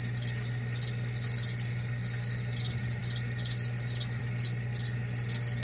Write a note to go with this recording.
Pet Crickets for my pet frogs floating on an island above my carnivorous pet fish